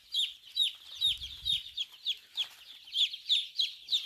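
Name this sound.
chicks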